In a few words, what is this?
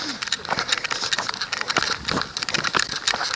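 footsteps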